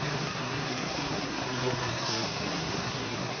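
A steady low engine hum from a vehicle running, with two short high chirps, one near the start and one about two seconds in.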